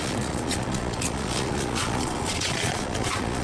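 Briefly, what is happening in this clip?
Long tuna knife cutting into a bluefin tuna's head section, against a low steady hum.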